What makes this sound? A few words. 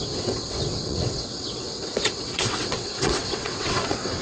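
handling noise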